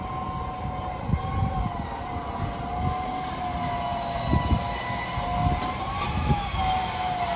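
A steady drone from a distant engine, its pitch wavering slowly, over irregular low thumps.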